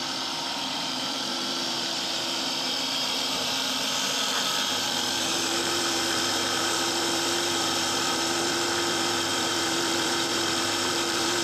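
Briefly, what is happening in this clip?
Electric animal feed extruder running steadily under load while making pellets.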